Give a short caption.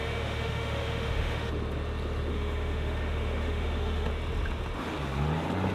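Off-road vehicles driving along a dirt trail, engines running with a steady drone.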